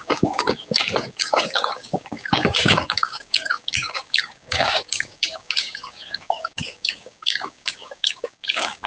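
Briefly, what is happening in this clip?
Close-miked eating sounds: chewing and biting of curried chicken and rice.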